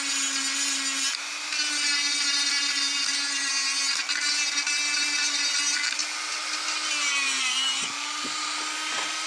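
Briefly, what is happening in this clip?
Handheld rotary tool with a small sanding drum running at high speed while sanding a wooden carving smooth. Its steady whine sags in pitch several times as the drum is pressed into the wood and climbs back as the pressure eases.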